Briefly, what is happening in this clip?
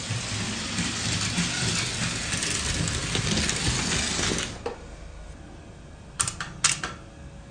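Märklin M-Track model railway: two sharp clicks of the layout's electric points switching.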